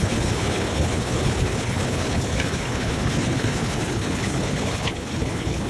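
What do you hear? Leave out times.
A hailstorm with heavy rain coming down hard: a dense, steady hiss of falling ice and water, with a few sharper ticks of single hailstones.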